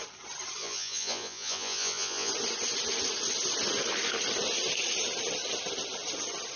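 Radio-controlled 4x4 truck driving over dirt strewn with dry leaves and seed pods, tyres crunching over the debris as its motor runs. It grows louder as it passes close by about four seconds in, then fades.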